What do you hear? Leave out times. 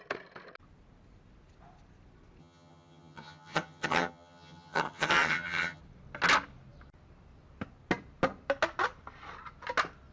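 Bamboo being split and worked with a heavy knife blade.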